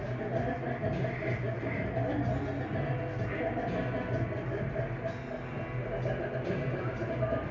friedelstraße: der sturm - the city, the country & me: der sturm
project room, bar "der sturm"
the city, the country & me: september 2008
7 October 2008, ~13:00